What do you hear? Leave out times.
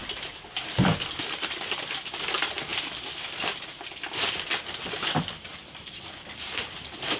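A large plastic bag rustling and crinkling as it is handled and lifted.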